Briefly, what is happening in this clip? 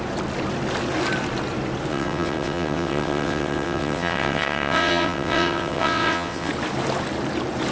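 A vessel's horn sounds three short blasts in quick succession over the steady low hum of a ship's engine.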